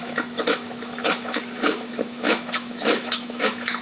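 A person chewing a mouthful of crunchy raw cabbage salad with the mouth near the microphone: a run of faint, irregular crisp crunches, two or three a second.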